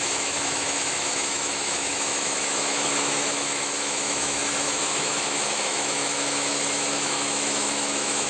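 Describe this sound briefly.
Steady, unbroken whir of an electric motor, with a constant hum under a broad hiss.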